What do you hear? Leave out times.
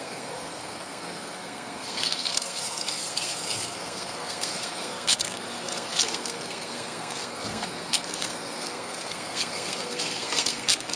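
Model electric train running along the layout track with a steady rolling noise.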